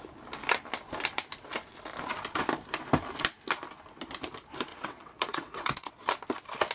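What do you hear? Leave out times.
Clear plastic blister packaging of a fingerboard pack crinkling and crackling in irregular sharp clicks as hands pry it open from its cardboard backing.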